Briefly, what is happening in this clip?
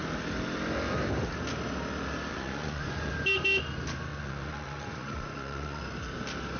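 Bajaj Pulsar NS200's single-cylinder engine running on the move, its revs rising and falling.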